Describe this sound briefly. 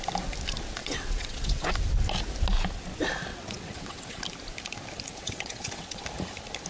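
Thick groundnut sauce pouring and dripping onto boiled sweet potato chunks in a metal pot.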